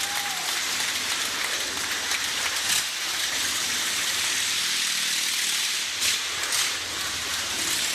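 Motorcycle engine running steadily as it circles the vertical wooden wall of a Wall of Death drum, with a few sharp clicks about two and a half, five and a half and six and a half seconds in.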